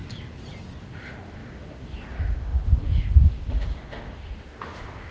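Crows cawing repeatedly, short falling calls. A low rumble swells about two seconds in and fades about three and a half seconds in, louder than the calls.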